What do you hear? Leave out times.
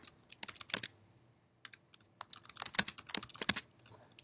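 Typing on a computer keyboard.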